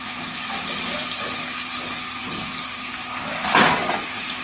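Corn arepas frying in hot oil, a faint steady sizzle. A single sharp click of the tongs comes just under four seconds in, as an arepa is lifted out onto the paper towel.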